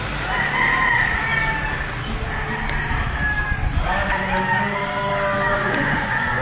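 A rooster crowing: two long calls, one about half a second in and a longer one from about three and a half seconds in, over high, rapidly repeated chirping.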